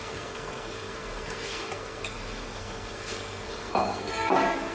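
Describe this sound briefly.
Potato and tomato masala sizzling faintly in a metal pan.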